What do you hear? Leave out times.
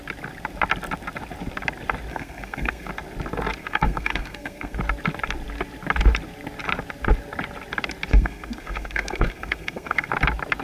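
Underwater sound through a GoPro's waterproof housing on a chum pot: irregular clicks and knocks over a low rumble of moving water.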